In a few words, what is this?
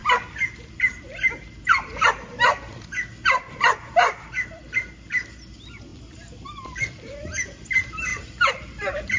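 dog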